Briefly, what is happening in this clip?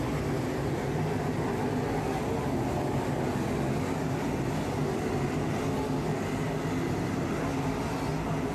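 A field of dirt super late model race cars running at racing speed around the oval, their V8 engines making a loud, continuous engine noise that holds steady throughout.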